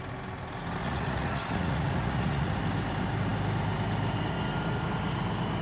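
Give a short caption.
Semi-truck diesel engine idling steadily.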